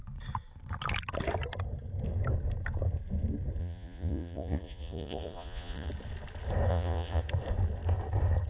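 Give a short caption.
Underwater water noise picked up through a camera housing: a steady low churning rumble with many small clicks and knocks throughout.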